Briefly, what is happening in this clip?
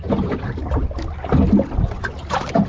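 Sea water sloshing and trickling against a small outrigger boat's hull, with irregular splashes and knocks, over a low steady rumble.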